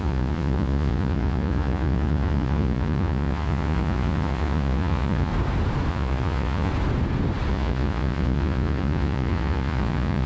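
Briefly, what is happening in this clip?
Steady rumble and hiss of a car driving: tyre and wind noise, even throughout with no breaks.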